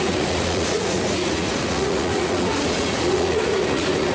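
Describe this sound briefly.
Covered hopper cars of a grain train rolling past at speed: a steady, loud rumble and rattle of steel wheels on the rails, with a faint steady ringing tone underneath.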